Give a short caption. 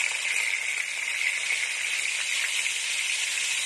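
Galunggong (round scad) frying in hot oil.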